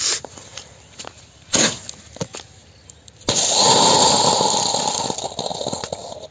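Sky-shot firework firing under a coconut: a sharp bang about one and a half seconds in as it throws the coconut upward, a second sharp crack nearly two seconds later, then a loud fizzing hiss of the burning charge spraying flame, slowly fading.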